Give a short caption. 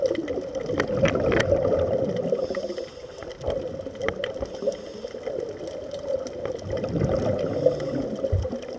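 Scuba regulator exhaust.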